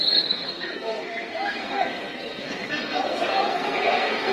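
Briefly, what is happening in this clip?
Spectators talking and calling out over one another, several voices at once.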